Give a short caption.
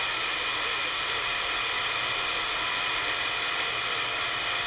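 CB radio receiver hissing with steady band static on channel 28, with faint steady whistles in the noise and no station coming through.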